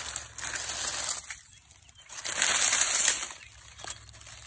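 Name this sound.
leaf rustling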